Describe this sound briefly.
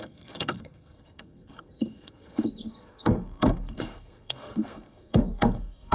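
A wooden stick batoning a bushcraft knife into a timber beam to cut notches: bursts of several quick, sharp wooden knocks, with short pauses between the bursts.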